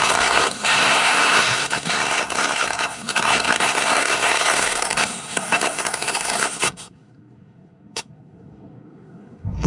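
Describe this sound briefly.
A few light spritzes of a spray bottle.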